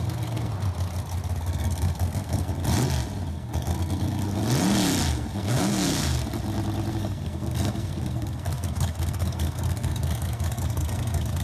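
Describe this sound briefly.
Drag-racing Chevrolet S-10 pickup engines.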